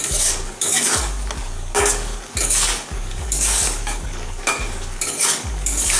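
A spatula scraping and stirring sliced ash gourd in an aluminium kadai, about one scrape a second, with the simmering vegetables sizzling lightly.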